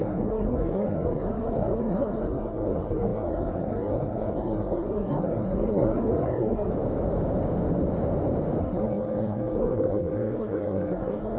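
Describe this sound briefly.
Wind buffeting an action camera's microphone, mixed with the rush of a breaking wave's whitewater around a stand-up paddleboard.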